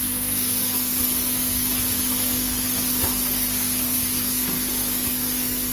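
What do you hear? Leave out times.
Bottle filling, plugging and capping machine running: a steady hum and noise with light knocking and clicking from the indexing mechanism.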